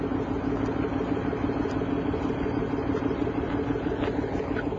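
Mi-8 helicopter's twin turbines running on the ground, a steady drone with a fast flutter from the turning rotor.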